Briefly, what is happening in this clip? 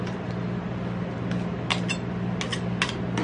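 Metal spatulas scraping, chopping and tapping on the frozen steel plate of a rolled-ice-cream pan while orange-drink ice cream mixture is worked, with sharp clicks of the blade edges on the metal at irregular intervals over a steady low hum.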